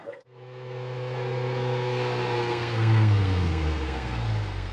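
A car driving past: its engine note swells to a peak a little past the middle and then fades, its pitch falling steadily as it goes by. Brief crowd chatter is heard just before it starts.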